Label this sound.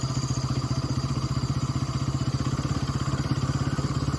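motorcycle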